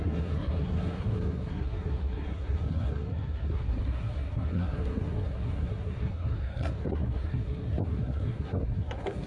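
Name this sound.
wind noise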